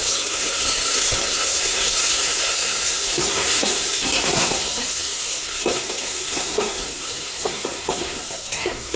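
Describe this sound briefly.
Onion paste sizzling as it fries in hot oil in an aluminium pot, while a metal ladle stirs it, scraping and knocking against the pot.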